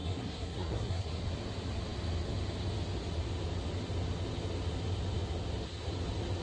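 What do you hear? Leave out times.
Staircase pressurization fan (Rosenberg fan on a Yaskawa E1000 variable frequency drive) running steadily with a loud, low drone and rushing air. It is running in fire-alarm mode, with its speed held by the staircase pressure sensors.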